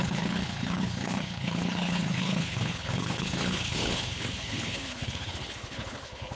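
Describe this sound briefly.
Vintage trials motorcycle engine running, the throttle opened and closed in short uneven bursts as the bike climbs a steep section.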